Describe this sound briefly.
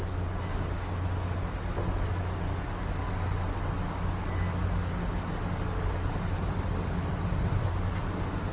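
Railroad passenger coach rolling along the track, heard from its open vestibule: a steady low rumble of wheels and running gear.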